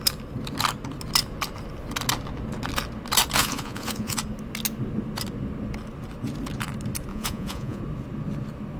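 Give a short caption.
Small hard plastic miniature toys clicking and clattering as they are picked up and set back in a plastic compartment box, over the steady low rumble of a subway train running.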